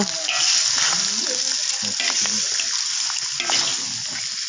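Raw rabbit meat sizzling as it goes into hot oil and spice paste in a wok, the sizzle growing stronger about half a second in, with scattered clicks of a utensil stirring in the wok.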